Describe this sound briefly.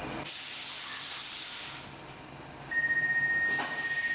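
Compressed-air hissing from a C14 metro car standing at the platform.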